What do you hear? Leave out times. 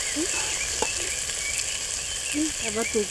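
A pot of potatoes and maize sizzling steadily over a wood fire as it is stirred with a wooden spoon, with a couple of sharp clicks from utensils.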